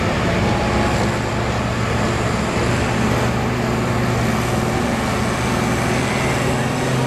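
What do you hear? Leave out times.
Turbocharged International Harvester diesel tractor at full throttle under heavy load, pulling a weight-transfer sled.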